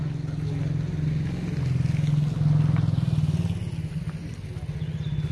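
A small engine running with a fast, even pulse, growing louder to a peak about two and a half seconds in and then easing off.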